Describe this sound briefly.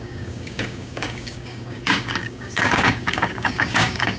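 Irregular clicks and clacks of plastic toy trains and track pieces being handled and moved about.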